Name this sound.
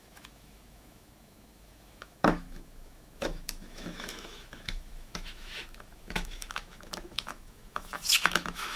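CD case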